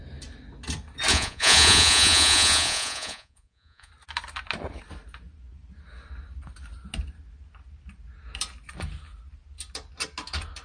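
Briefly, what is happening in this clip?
A cordless power tool, a power ratchet or driver on a socket and extension, spinning bolts on a Sea-Doo's exhaust J-pipe.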